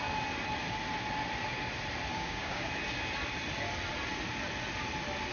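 Steady running of bakery machinery: an even low rumble with a constant faint whine over it, unchanging throughout.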